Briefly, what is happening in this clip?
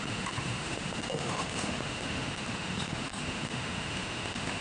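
Campfire crackling, with irregular sharp pops from the burning wood, over a steady high-pitched background drone.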